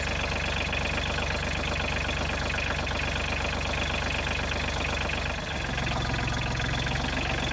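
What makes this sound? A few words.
chainsaw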